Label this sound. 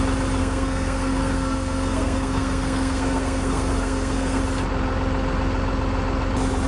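truck engine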